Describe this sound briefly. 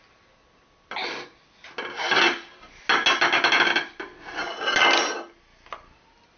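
A baby handling a white lidded plastic pancake dish on a wooden tabletop: irregular clatters and scrapes of plastic, and knocks of hands on the wood.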